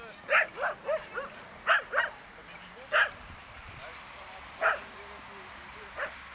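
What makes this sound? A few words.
dog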